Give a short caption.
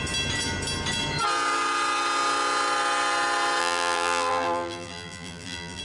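The air horn of EMD GP9 diesel locomotive L&N 411 sounds three blasts as the excursion train approaches.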